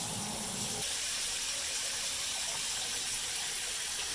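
Garden hose spray nozzle spraying water into a plastic pickup in-bed trunk: a steady hiss of spray spattering on the wet plastic floor as the trunk fills.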